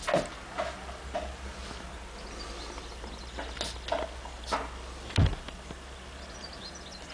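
Scattered soft rustles and light clicks over a low steady hum, with one sharp knock about five seconds in.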